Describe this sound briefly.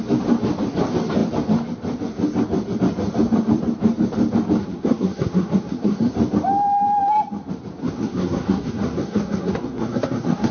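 Steam locomotive hauling the train at speed, heard from a carriage window just behind it: steady running noise of exhaust and wheels on the rails.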